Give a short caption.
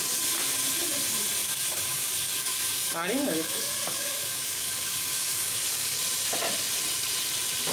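Chopped tomatoes dropped into hot oil and spices in an aluminium pot, sizzling steadily as they are stirred with a slotted metal spoon.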